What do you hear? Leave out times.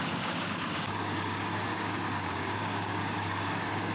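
Heavy diesel machinery running: a Shantui crawler bulldozer's engine holds a steady low drone while it pushes soil.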